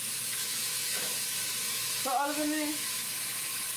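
Steady hiss of something sizzling in a pan on the gas stove.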